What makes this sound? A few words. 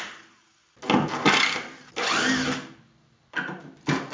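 power tool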